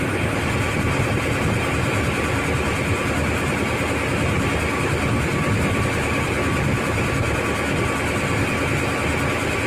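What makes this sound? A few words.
engine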